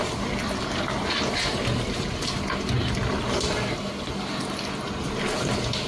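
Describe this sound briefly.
A metal spoon stirring a thick chicken, plantain and vegetable stew in a large aluminium pot: soft wet squelching of the food, with scattered clicks and scrapes where the spoon knocks against the pot.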